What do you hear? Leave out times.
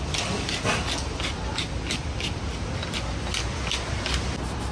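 Wooden pepper mill grinding peppercorns.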